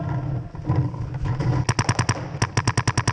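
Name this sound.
paintball marker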